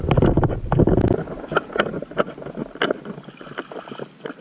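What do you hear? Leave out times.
Kayak paddle strokes splashing and dripping in shallow water.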